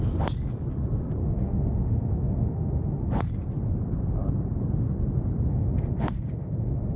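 Three golf tee shots, each a single sharp click of a driver's clubhead striking the ball, about three seconds apart, over steady wind noise on the microphone.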